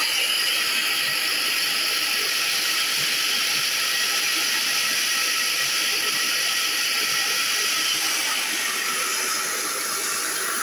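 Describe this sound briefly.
Small electric rice mill hulling paddy, running with a loud, steady hissing machine noise.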